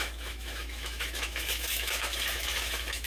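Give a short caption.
A paper packet of Lipton onion soup mix crinkling as the dry mix is shaken out of it onto ground beef in a plastic bowl.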